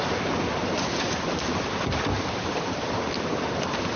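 Steady ocean surf breaking on a beach, with two quick thumps close together about halfway through.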